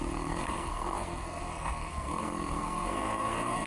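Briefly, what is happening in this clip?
GasGas dirt bike engine revving up and down over and over as the throttle is worked along the trail, with a couple of sharp knocks from the bike clattering over the ground.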